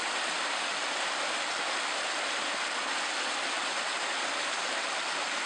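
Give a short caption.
Water of a small woodland waterfall and stream rushing steadily over rocks.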